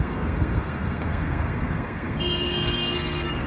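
Street traffic rumbling steadily, with a steady high-pitched tone about a second long near the end.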